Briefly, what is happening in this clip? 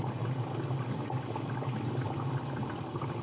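Whirlpool dishwasher filling with water: water splashing and trickling inside the tub over a steady low hum.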